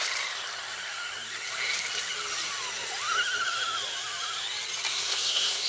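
Electric motors and gear drivetrains of several RC scale crawler trucks whining as they crawl through mud. The pitch rises and falls with the throttle, climbing sharply about halfway through.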